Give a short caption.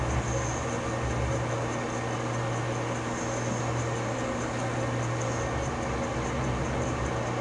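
Metal lathe running steadily, spinning a large round workpiece: a constant machine hum with a faint high whine.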